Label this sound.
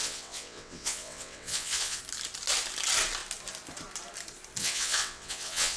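foil wrapper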